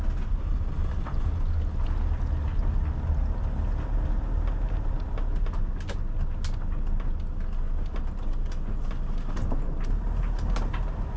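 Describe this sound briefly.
Camper driving on the road: a steady low rumble of engine and tyres with scattered light clicks and rattles.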